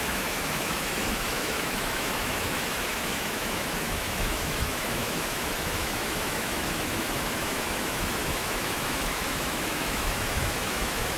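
Steady, even rush of a waterfall and its cascading stream.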